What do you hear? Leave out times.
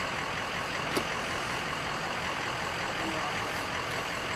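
Steady hiss and rumble of outdoor background noise, like a vehicle engine running nearby.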